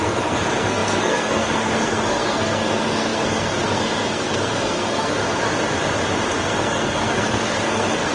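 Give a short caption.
Steady cockpit noise of a Bombardier Global 6000 business jet in flight.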